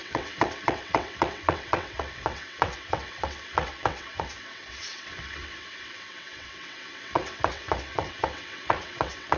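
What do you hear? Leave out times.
Chef's knife slicing a cucumber into rounds on a plastic cutting board.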